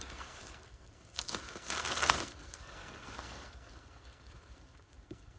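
Close rustling and crinkling from a person moving in tall grass and handling fishing tackle, loudest for about a second near the middle, with a few light clicks.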